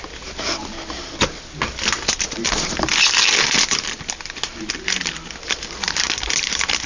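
Foil trading-card booster pack wrapper crinkling and tearing, loudest about three seconds in and again near the end, among light clicks of cards being handled.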